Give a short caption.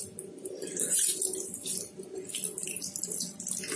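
Water splashing and dripping in irregular bursts as hands squeeze and knead soft vinegar-set cheese curd in a steel bowl of hot water, pressing the water out. This is the working step that makes the curd elastic and stretchy.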